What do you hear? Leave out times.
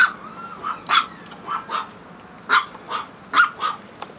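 Chihuahua puppy giving short, high-pitched yapping barks, about fourteen in irregular bursts, while pulling on its leash.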